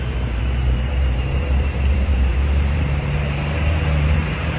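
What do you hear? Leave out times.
A vehicle engine running nearby, a steady low hum over street noise.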